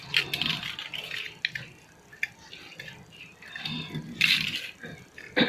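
Light clicks and scratches of thin wire being threaded and wrapped around the metal umbrella-rib tines of a hand-made shrimp spear, with a louder knock about five and a half seconds in.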